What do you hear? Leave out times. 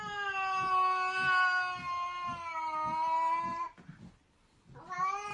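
A small grey-and-white cat yowling.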